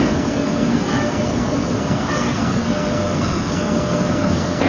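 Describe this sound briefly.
Busellato Jet 200RT CNC router in operation.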